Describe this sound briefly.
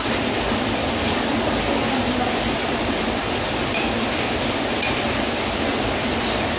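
Heavy rain making a steady, even hiss, with a few short clicks over it.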